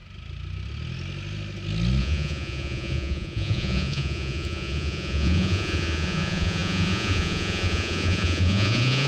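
Toyota Hilux pickup's engine revving hard under load as it climbs a muddy slope, the revs rising in four pulls, each higher and held longer, the last held high near the end. A loud rushing hiss builds under the engine over the last few seconds.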